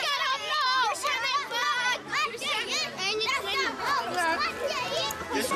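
A group of children's high voices, shouting and chattering over one another.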